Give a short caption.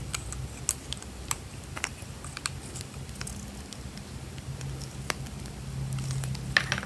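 Scattered light plastic clicks and taps from small lip balm tubes and caps being handled and opened.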